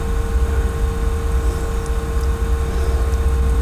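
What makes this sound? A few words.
background hum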